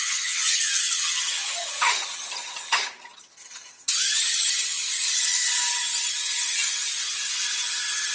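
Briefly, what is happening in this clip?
Angle grinder cutting lengthwise along a 100 mm PVC pipe held in a vise.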